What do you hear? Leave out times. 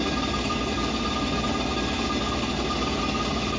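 A small motor hums steadily.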